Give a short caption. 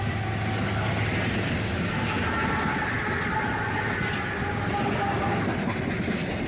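A CSX freight train passing close by.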